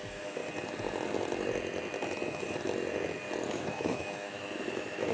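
Electric hand mixer running steadily, its beaters churning thick batter in a glass bowl, with a constant high whine over the churning.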